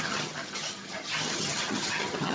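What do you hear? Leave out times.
A puppy and a dog play-wrestling on a tiled floor: scattered scuffles and taps with soft dog whimpers.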